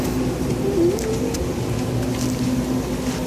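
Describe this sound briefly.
Steady low electrical hum of a shop interior, with a few sharp clicks and two short rustling bursts from a hand-held phone being carried and handled while walking.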